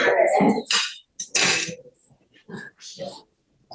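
A person puffing out short breaths while tasting hot food, two breathy bursts about a second in, among soft murmured voices.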